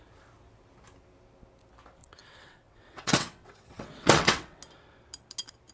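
Small metal fender bolts and hardware rattling and clinking in the hand: two louder rattles about a second apart roughly three seconds in, then a quick string of light metallic clicks.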